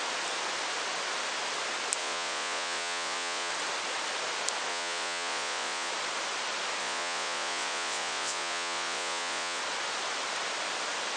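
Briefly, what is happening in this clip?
Steady rain falling, an even hiss, with a few scattered sharp ticks.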